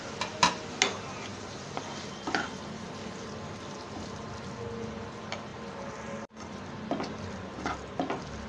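Potato, spinach and tomato pieces sizzling in hot oil in a pan while a spatula stirs them, knocking and scraping against the pan several times.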